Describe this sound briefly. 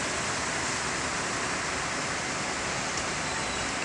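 Steady, even rushing background noise with no distinct events standing out.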